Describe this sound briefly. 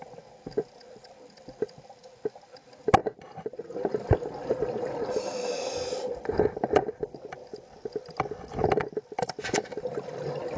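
Scuba regulator breathing underwater.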